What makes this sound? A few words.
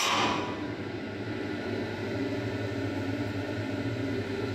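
knocks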